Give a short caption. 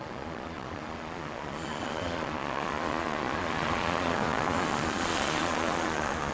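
Road traffic passing.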